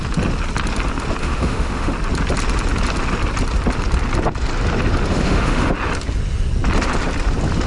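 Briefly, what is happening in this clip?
A mountain bike descending a dirt bike-park trail.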